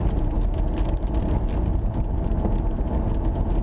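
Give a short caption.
Steady cabin noise of a car driving on wet roads in heavy rain: tyre and road rumble with rain on the car body.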